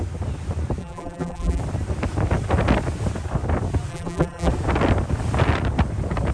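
Wind buffeting the microphone on the open deck of a moving ferry, with a constant low rumble. Irregular gusts come in from about two seconds in.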